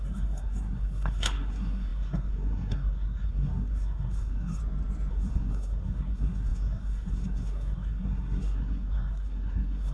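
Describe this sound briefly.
A steady low hum with scattered small clicks and taps of tools on the parts of an opened MacBook Pro during speaker replacement.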